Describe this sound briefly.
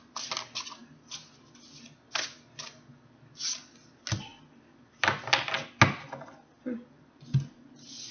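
Tarot cards being shuffled and handled: irregular short swishes and clicks.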